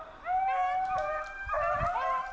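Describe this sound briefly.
A pack of beagles baying together on a rabbit's trail, several voices overlapping in long, bending bawls.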